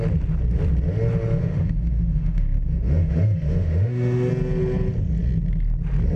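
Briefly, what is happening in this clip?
Racing jet ski's engine running hard, heard from on board, its pitch rising and falling again and again as the throttle is opened and eased through the turns.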